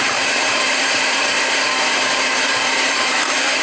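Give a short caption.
Black & Decker electric hand mixer running steadily on its lowest speed, its beaters churning raw minced chicken and egg.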